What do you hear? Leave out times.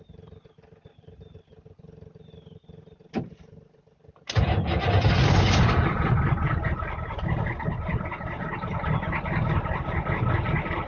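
1982 Chevrolet K5 Blazer's 6.2-litre V8 diesel cold-starting on its glow plugs: a faint wait with a click.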